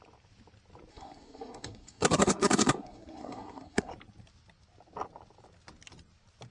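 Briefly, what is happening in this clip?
Planet Eclipse CS2 paintball marker firing five strings of rapid shots.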